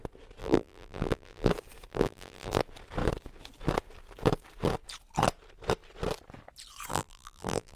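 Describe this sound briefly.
Crushed ice being chewed close to a lapel microphone.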